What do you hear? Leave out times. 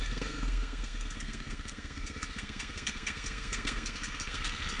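Kawasaki KX450F four-stroke motocross engine, heard from the rider's helmet.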